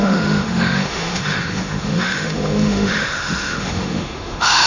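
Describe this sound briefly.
Common ravens calling: repeated short croaks.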